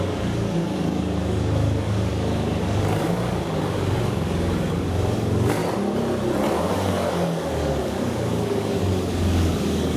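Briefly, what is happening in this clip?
BMW airhead flat-twin motorcycle engine running at idle with several throttle blips.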